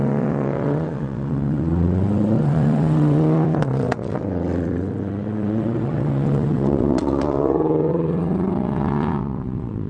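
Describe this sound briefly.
Car engines revving and accelerating as cars drive past one after another, their pitch rising and falling repeatedly.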